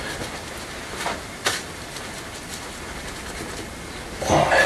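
Stones being set by gloved hands into a bed of mortar: quiet scraping and a couple of light knocks, then a louder scuff near the end.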